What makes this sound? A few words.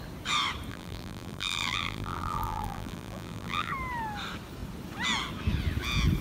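birds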